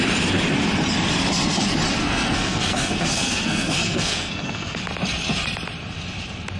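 Open coal wagons of a freight train rolling past, wheels clattering and clicking over the rail joints. The noise fades about four seconds in as the last wagon passes and draws away, leaving scattered sharp clicks.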